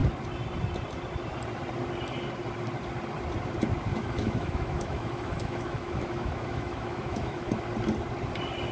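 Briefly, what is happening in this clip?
A few light clicks and small squeaks as a screwdriver works screws in the plastic frame of a photocopier fuser unit, over a steady mechanical background hum.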